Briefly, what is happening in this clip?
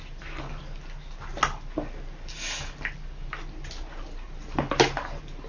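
Metal ladle and wooden spoon stirring wet, chili-coated kimchi vegetables in a large plastic basin: faint wet squelching and irregular clicks and scrapes of the utensils against the bowl.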